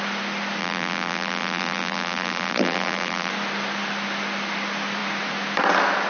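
Wooden ice cream sticks knocked against a table twice, about three seconds apart. The second knock is louder and trails into a short clatter. A steady room hum runs underneath.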